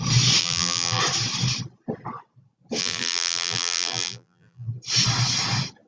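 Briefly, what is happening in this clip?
Breath blown in repeated puffs through a drinking straw to push wet acrylic paint around.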